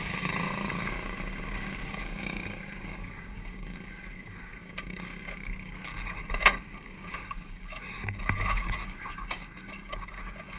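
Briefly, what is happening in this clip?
Small single-cylinder kart engines hum steadily at a low level.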